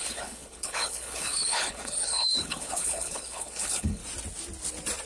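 Kangal dogs stirring at their kennels: scattered faint clicks and knocks, a few short high-pitched chirps about one and a half to two and a half seconds in, and a dull thump about four seconds in.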